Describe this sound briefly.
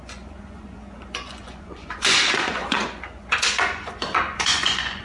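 Stiff plastic trim piece under a car's front end being forced loose by hand.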